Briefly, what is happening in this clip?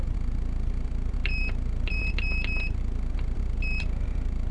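Turnigy 9X radio transmitter beeping as its keys are pressed: short, identical high-pitched beeps, each with a faint click, coming singly and in quick clusters as the characters of a model name are scrolled through and selected. A steady low hum runs underneath.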